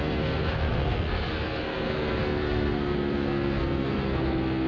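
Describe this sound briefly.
Yamaha R15's single-cylinder engine running under way, heard from the rider's position over wind and road noise.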